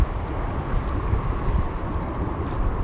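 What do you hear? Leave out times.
Wind buffeting an action camera's microphone over water rushing along a kayak hull as the kayak is paddled; a loud, steady rush with no distinct strokes.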